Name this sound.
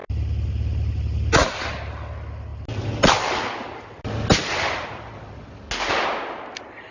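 gunshot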